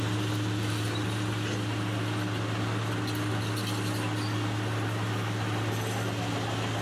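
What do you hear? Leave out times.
Motor grader's diesel engine running steadily with a low hum as the machine grades the dirt.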